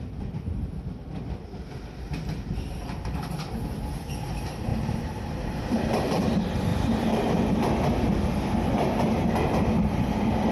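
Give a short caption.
Sotetsu 7000-series electric commuter train running into and along the platform.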